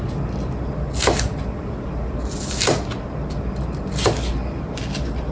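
Kitchen knife slicing green bell pepper on a plastic cutting board: three sharp cuts about a second and a half apart, with a few fainter taps.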